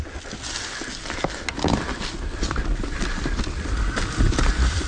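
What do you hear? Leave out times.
Mountain bike rolling over a trail covered in dry leaves: tyres rustling and crunching through the leaves.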